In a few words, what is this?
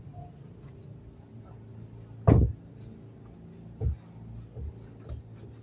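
knock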